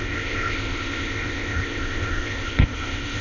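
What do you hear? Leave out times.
Off-road vehicle engine running on a dirt trail ride, its note rising and falling with the throttle.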